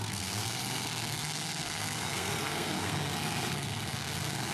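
V8 engines of several demolition derby cars running loudly, their pitch wavering up and down as the drivers rev while shoving against each other.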